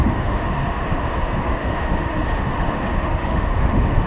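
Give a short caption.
Wind noise buffeting a GoPro Hero 3's microphone, mixed with tyre hum from a road bicycle rolling on tarmac at speed.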